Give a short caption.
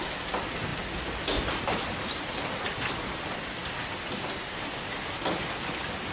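Steady rain falling, with louder single drops striking close by at irregular intervals.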